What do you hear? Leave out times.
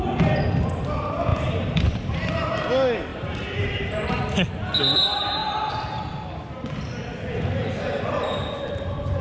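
Futsal ball being kicked and bouncing on a hardwood sports-hall floor, with indistinct players' calls and a few short squeaks, echoing in the large hall.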